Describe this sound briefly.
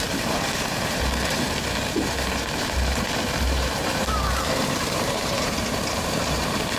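Duck meat and green onions sizzling steadily in a hot pan.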